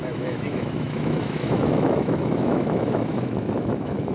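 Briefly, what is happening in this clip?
Wind buffeting the microphone on a moving motorcycle, a steady loud rush with the low hum of the engine underneath.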